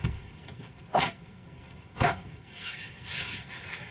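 A long wooden board being handled: three sharp knocks about a second apart, then a brief rustle near the end.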